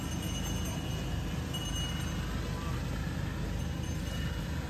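Busy night-market ambience: a steady low rumble under faint crowd chatter. A thin, high tone comes and goes several times.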